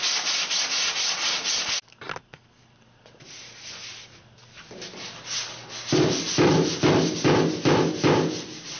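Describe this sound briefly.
Hand block sanding of FeatherFill G2 polyester primer on car body panels.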